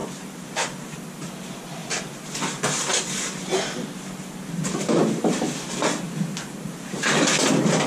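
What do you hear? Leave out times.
Someone rummaging through tools and objects on a workshop bench: irregular knocks, clicks and rattles.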